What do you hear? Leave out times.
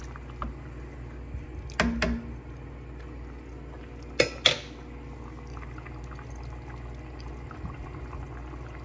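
Corn soup bubbling steadily at a boil in an enamelled cast-iron pot on a gas burner.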